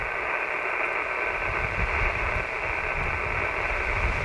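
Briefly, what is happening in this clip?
Steady hiss of HF band noise from an Icom IC-7300 transceiver's speaker on 20 meters, the receiver listening after a CQ call with no station answering.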